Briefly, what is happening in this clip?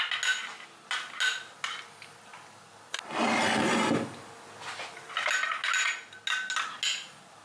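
A metal spoon clinking against a small glass bowl as sauce is stirred, in two clusters of sharp clinks.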